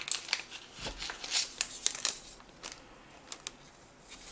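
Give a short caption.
Thin plastic card sleeve and rigid plastic top loader being handled as a trading card is slid into them: a run of faint, quick crinkles and ticks.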